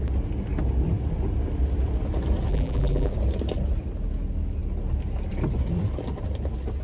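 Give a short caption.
A vehicle driving slowly along a gravel farm track, heard from inside the cab: a low engine and tyre rumble with scattered clicks and knocks from the gravel.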